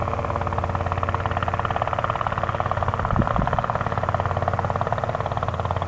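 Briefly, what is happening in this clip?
Robinson R22 Beta piston helicopter approaching to land, its rotor and engine making a steady drone.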